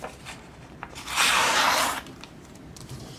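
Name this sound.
magazine pages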